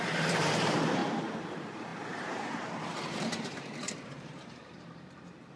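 Road traffic passing close by: a vehicle goes past loudly, swelling about half a second in and fading away over the next second or so, then a second, quieter vehicle passes around three to four seconds in and dies away near the end.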